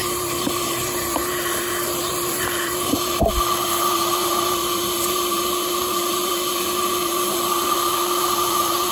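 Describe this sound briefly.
Bee vacuum extraction rig running steadily at a bumblebee nest entrance: a constant hum with a higher steady whine, drawing bees through the hose into a plastic collection bottle. A few sharp knocks from the hose and bottle being handled.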